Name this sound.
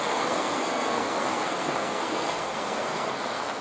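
surf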